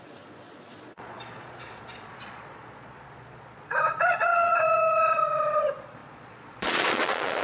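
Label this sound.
wood rubbing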